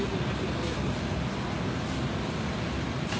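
Steady low background din of a commercial kitchen, with one faint clink near the end.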